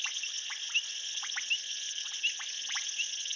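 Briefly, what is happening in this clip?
Night chorus of insects and frogs: steady high-pitched insect trilling.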